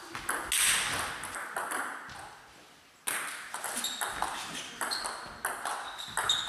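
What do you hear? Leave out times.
Table tennis ball rallies: quick runs of sharp clicks as the celluloid-type ball hits bats and table, broken by short pauses between points.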